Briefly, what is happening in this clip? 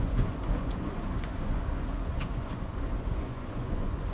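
Riding noise from a moving bicycle: a steady low rumble of wind and tyres on the road.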